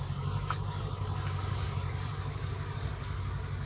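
Steady low engine hum, as of a motor idling, with a few faint clicks.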